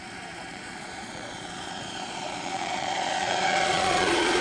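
Large electric RC scale helicopter with a four-blade main rotor and brushless motor running in flight: a steady whine and rotor sound that grows steadily louder as it approaches low, loudest near the end.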